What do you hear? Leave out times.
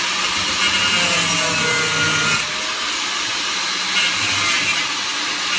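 Angle grinder cutting into the metal wall of a bus. It runs steadily, with its whine dipping and recovering as the disc bites.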